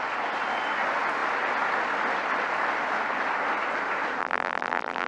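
A large seated audience applauding steadily in a theatre hall.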